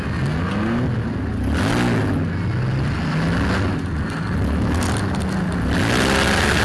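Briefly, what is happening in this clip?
Demolition derby van's engine heard loud from inside the cab, revving up and down again and again as the van drives around the arena.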